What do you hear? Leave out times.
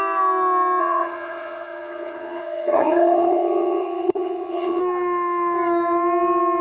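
Grey wolves howling in chorus, set off by the zoo's morning announcement. Two or more long howls overlap, each sliding and falling in pitch, with one lower voice held fairly steady through most of it while others rise in and fall away.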